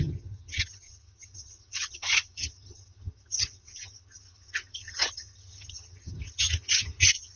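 Cats chewing crunchy puffed snack balls: a quick, irregular run of dry crackling crunches, with a few low thumps near the end.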